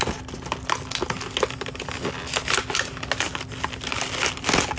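Toy packaging being handled and pried open by hand, crinkling and crackling with many small irregular clicks.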